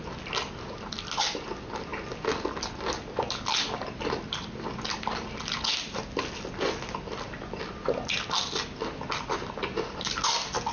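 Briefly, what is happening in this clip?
Close-miked eating by hand: wet chewing and smacking, with fingers squishing through rice soaked in curry sauce.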